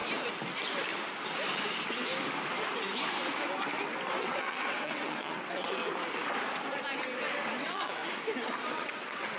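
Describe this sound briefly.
Indistinct voices and chatter echoing around an indoor ice rink.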